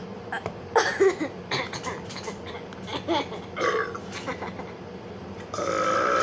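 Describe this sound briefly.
Long, loud burps.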